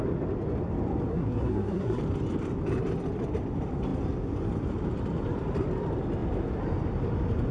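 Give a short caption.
Trams rolling past at close range: a loud, steady rumble of wheels on rails and running gear.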